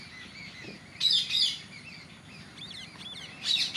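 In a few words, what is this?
parakeet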